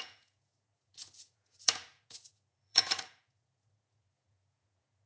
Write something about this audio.
drop pencil on table
drawing, drop, pen, pencil, scribble